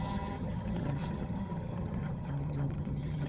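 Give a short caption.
Race car's engine heard from inside the cockpit, running hard at high speed over wind noise.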